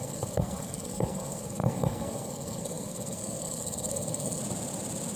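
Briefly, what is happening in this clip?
Fireworks shells bursting about 2 km away: some fourteen sharp bangs at uneven intervals.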